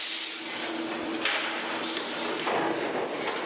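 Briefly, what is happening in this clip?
Automatic hot forging press running its cycle: heavy metal clanks of the ram and the transfer mechanism, with bursts of hissing over a steady machine hum.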